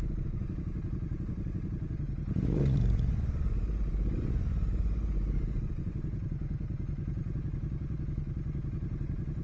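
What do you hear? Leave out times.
2017 Triumph Street Twin's 900 cc parallel-twin engine starting, settling into a steady idle, and revved in a series of short throttle blips.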